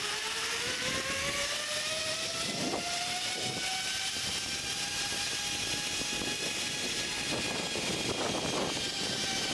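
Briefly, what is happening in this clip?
Zip line trolley whining along its cable, the pitch rising as it picks up speed, holding high.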